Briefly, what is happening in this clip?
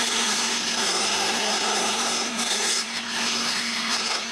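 Band saw running with a steady motor hum as its blade cuts a curve through a thick pine board.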